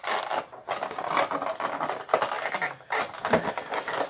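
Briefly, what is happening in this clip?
Cardboard Funko Pop box being opened by hand: its flaps and inner packaging scraping, rubbing and clicking in many small irregular sounds.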